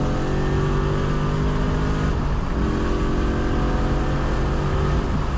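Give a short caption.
Straight-piped BMW E92 M3's 4.0-litre V8 heard from the cabin, pulling under load with its note climbing slowly.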